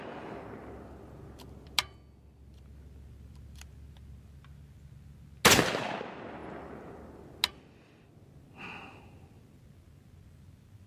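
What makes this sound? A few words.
rifle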